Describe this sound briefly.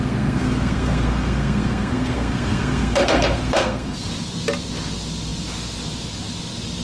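Scattered clinks and knocks of cooking utensils and cookware over a steady low hum.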